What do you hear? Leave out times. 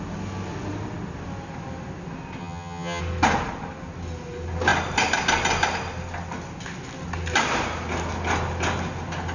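Excavator's diesel engine running steadily under repeated bursts of crashing and clattering as its arm breaks into a concrete building and debris falls.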